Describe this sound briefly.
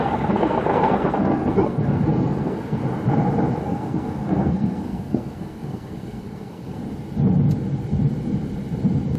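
Loud thunder from a thunderstorm.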